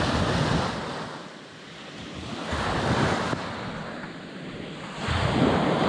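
Small waves breaking and washing up a pebble beach, surging three times about every two and a half seconds, with some wind on the microphone.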